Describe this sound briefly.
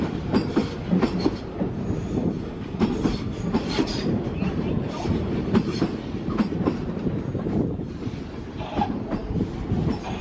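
New York City Subway R46 train moving along the station platform: a steady rumble packed with rapid clicks of the steel wheels over rail joints, and a few short squeaks.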